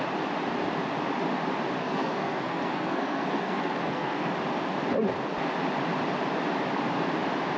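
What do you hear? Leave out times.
Steady rush of flowing river water, with a few brief short sounds standing out over it.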